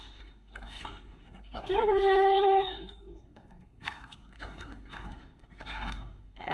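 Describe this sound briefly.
A cardboard box being opened and its packed contents handled, heard as scattered short clicks and scrapes.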